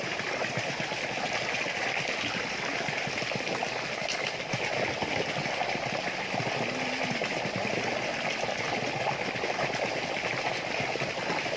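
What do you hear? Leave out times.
Water pouring and trickling steadily as a knapsack sprayer tank is filled.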